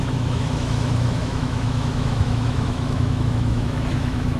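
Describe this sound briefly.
A boat motor running at a steady low speed, a constant low hum over wind and water noise.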